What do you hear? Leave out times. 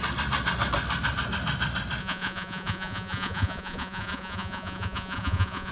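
HO-scale model passenger train rolling past on the track: a rapid, steady clicking of wheels over the rails over a low rumble.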